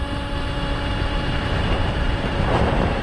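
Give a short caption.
Loud rushing wind and propeller noise from an RC model airplane in flight, heard from its onboard camera, surging and easing as it banks and dives.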